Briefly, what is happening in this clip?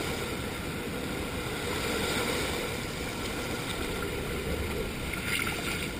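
Small sea waves washing in over a rocky shore and draining back.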